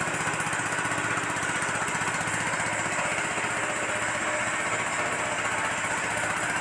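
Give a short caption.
Small Honda stationary engine running steadily at a constant, even speed, driving a fully loaded horizontal feed mixer through a belt and worm gearbox.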